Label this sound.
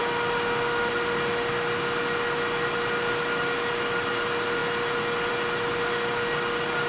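machine hum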